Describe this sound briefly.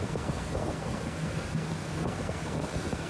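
Outboard motor running at speed, with wind buffeting the microphone and the hull knocking over the chop.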